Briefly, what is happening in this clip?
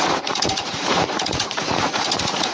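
Dense, irregular metallic clicking and rattling of hand tools working on a mobile crane's wheel nuts.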